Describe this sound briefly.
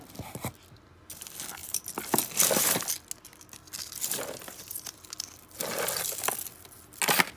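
Hands rummaging through a cardboard box of mixed costume jewelry.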